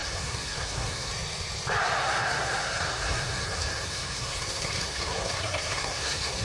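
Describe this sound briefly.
Shower water running.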